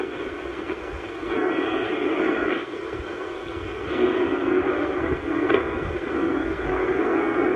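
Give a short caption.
Shortwave receiver in AM mode being tuned across the 31-metre band: noisy hiss and fading signals with a few brief static clicks.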